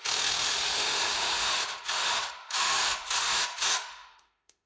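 Impact wrench hammering in bursts as it runs in the motor mount's bolts to tension the drive V-belts. One long burst of about a second and a half, then three short bursts, stopping about four and a half seconds in.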